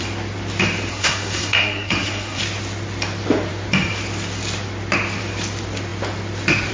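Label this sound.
cling film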